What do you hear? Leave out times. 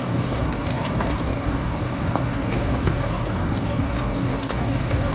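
Chicken and vegetables in tomato sauce simmering in a pan, bubbling steadily, with scattered small pops and clicks.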